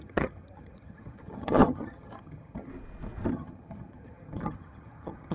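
Handling noise from a crashed RC airplane's onboard camera as it is picked up and carried: scattered clicks, knocks and rubbing, with the loudest bump about one and a half seconds in.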